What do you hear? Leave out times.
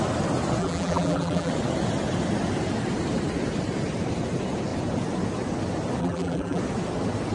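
River in flood rushing over and around rocks: a steady, even rush of water.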